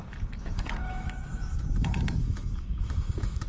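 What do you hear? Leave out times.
Wind buffeting the microphone as a steady low rumble.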